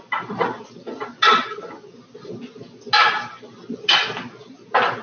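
A utensil knocking and scraping in a sauté pan on the stove while Italian sausage is broken up as it browns: about five sharp clinks, roughly a second apart, each with a short ring.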